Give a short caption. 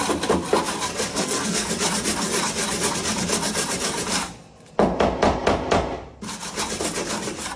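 Scraping on the freshly welded sheet-metal floor pan: a long continuous rasping stretch.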